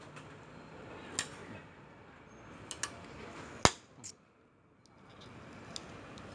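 Glued LED backlight strips of an LG LCD TV being pried off its sheet-metal back panel: a handful of sharp clicks and snaps as the strips pull free of their adhesive, the loudest a little under four seconds in.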